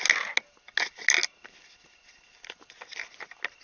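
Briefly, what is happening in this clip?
Irregular sharp clicks and crackles.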